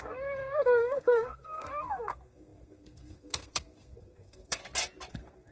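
A wavering, drawn-out animal cry lasting about two seconds, followed a second or so later by a few sharp knocks.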